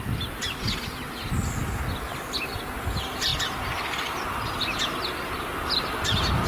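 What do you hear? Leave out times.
Small birds chirping repeatedly over gusts of wind on the microphone.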